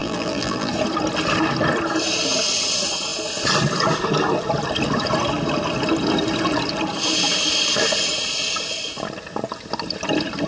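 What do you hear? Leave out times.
Scuba diver breathing through a regulator underwater.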